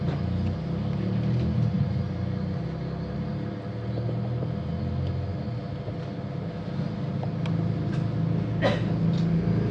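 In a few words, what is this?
copier parts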